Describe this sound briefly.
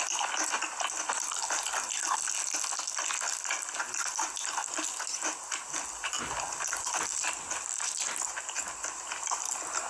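Close-miked eating sounds: a dense run of crunching on crispy fried shrimp and chewing of spicy noodles.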